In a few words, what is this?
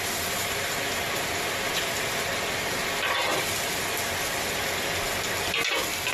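cutlery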